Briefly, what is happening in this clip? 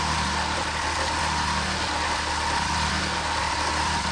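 Cordless reciprocating saw running steadily, its carbide-tipped blade cutting through a steel railway rail, with a high, steady whine.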